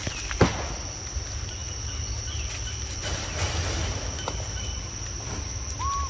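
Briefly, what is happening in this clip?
Outdoor woodland ambience.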